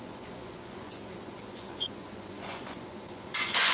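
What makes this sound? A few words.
hand tools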